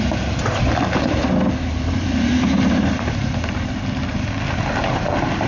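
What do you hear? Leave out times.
Lifted Nissan Pathfinder SUV's engine running at low speed as it crawls over rock ledges, the revs rising and falling, with a few sharp knocks from tyres and suspension on rock.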